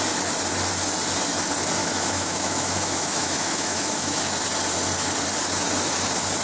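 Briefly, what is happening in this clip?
Steady hiss of compressed air from a paint spray gun, over the rush and low hum of a spray booth's extraction.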